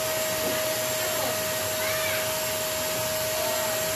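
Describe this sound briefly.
A wood CNC router's spindle runs with a steady whine while a vacuum hose sucks chips from the cut with a loud hiss.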